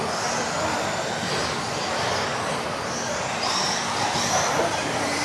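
Several electric 1:10 off-road RC buggies racing: high-pitched motor whines rising and falling as the cars accelerate and brake, over a steady hiss of tyres on the hall floor.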